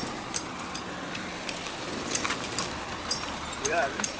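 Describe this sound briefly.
Car on wet pavement in light rain.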